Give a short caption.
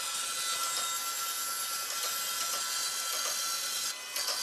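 Bandsaw cutting a curve through a thick softwood board: the steady whine of the running saw under the rasp of the blade in the wood.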